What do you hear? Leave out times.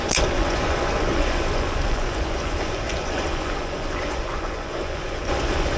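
Seawater lapping and trickling against the concrete breakwater blocks.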